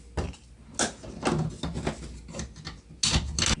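Handling noise from small parts and tools: a single sharp click about a second in, faint rustling, then a quick run of clicks and taps near the end.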